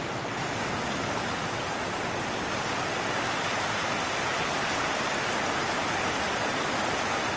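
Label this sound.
floodwater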